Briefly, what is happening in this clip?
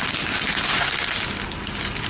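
Bubble wrap and packing tape crinkling and crackling in irregular bursts as a wrapped package is handled and cut open with scissors.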